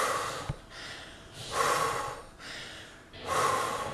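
A man breathing hard through his open mouth, winded after an intense round of burpees and deadlifts: three heavy breaths, about one every two seconds.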